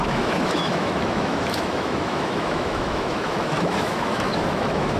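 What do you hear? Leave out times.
Sea kayak paddle blades dipping and splashing in calm sea water, over a steady wash of water and wind on the microphone.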